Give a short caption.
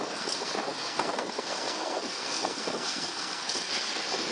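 Passenger train running at speed, heard from its open door: a steady rumble of wheels on the rails with irregular surges and wind on the microphone.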